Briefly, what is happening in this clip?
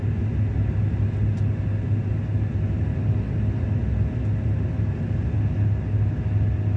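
Steady low drone of a Bombardier Q400 turboprop's propellers and engines heard inside the cabin: a constant hum near 100 Hz with fainter engine tones above it and a rumble underneath.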